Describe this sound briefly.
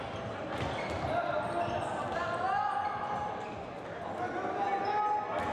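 Handball game in a sports hall: the ball bouncing and slapping on the wooden court with short sharp knocks, under shouting voices of players and spectators, echoing in the hall.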